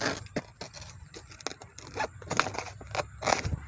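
Small knife cutting banana leaves from the plant: a run of irregular short scraping cuts as the blade slices through the leaf.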